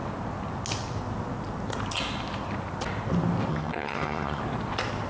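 Close-miked eating sounds: a metal fork clicking and scraping against a plate several times, loudest in a quick double click about three and a half seconds in and a cluster near the end, over soft chewing.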